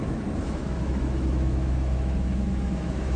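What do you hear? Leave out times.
Komatsu PC195LC crawler excavator's diesel engine running under load as it digs a dirt hillside, its note shifting several times as the hydraulics work the arm and bucket.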